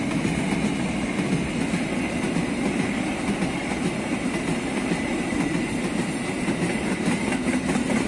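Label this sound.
freight train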